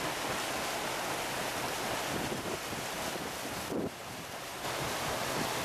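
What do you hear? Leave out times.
Wind buffeting the microphone over a steady rush of water from the moving paddle boat. The noise shifts abruptly a few times.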